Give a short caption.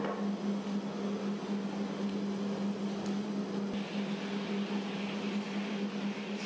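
A steady machine hum at one low pitch, with a few sharp clicks and knocks scattered through it.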